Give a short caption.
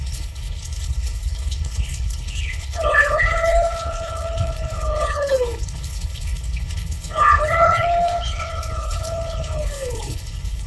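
Cats yowling in a territorial standoff.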